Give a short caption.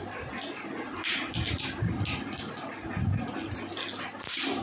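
Light clicks and plastic rustling as a laptop charger's power brick and cable are handled and unwrapped.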